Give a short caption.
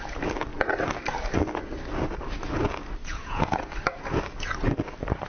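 Close-miked crunching and chewing of a mouthful of shaved ice: dense, irregular crackly crunches that run on without pause.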